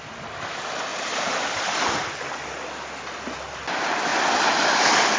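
Small waves breaking and washing up a sandy shore, with wind rumbling on the microphone; the wash swells twice, loudest about four seconds in.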